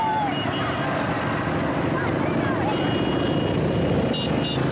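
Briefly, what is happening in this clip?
Motorcycles and trikes passing slowly, engines running low.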